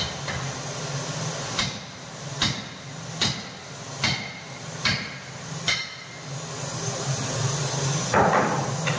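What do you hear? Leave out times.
Hammer blows on a solid steel drift rod driven down the tubes of a VW Beetle front axle beam, knocking out the heated collars that hold the leaf springs.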